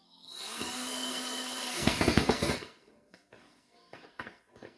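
Cordless drill running for about two seconds, with a steady whine, as it drives a screw into a plywood board, ending in a louder rapid stutter in its last second as the screw bites and seats.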